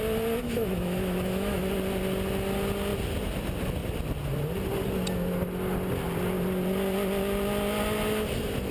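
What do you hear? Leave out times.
Subaru WRX's turbocharged flat-four engine under hard acceleration on a race track, its note rising in pitch and stepping down at each gear change, easing off and picking back up through corners. Heavy wind rush on an outside-mounted camera mixes with the engine.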